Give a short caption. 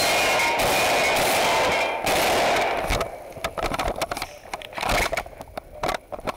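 Movement noise from a head-mounted camera on a shooter moving between positions.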